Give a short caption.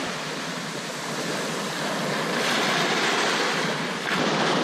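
Small waves breaking and washing up a sandy beach.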